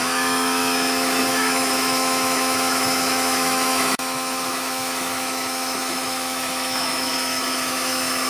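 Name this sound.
drill press motor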